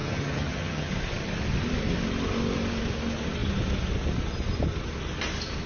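Street traffic: a large road vehicle's engine rumbling past, with a brief high-pitched squeal about four seconds in and a sharp click about a second later.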